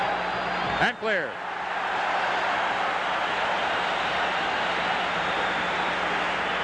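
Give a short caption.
Hockey arena crowd noise during play, a steady murmur of many voices heard through an old broadcast recording with a constant low hum.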